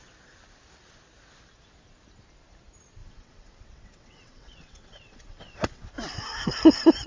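A golf club strikes a ball off fairway grass with one sharp click about five and a half seconds in. A loud burst of laughter follows at once, in quick rhythmic pulses. A few faint short bird chirps come before the shot.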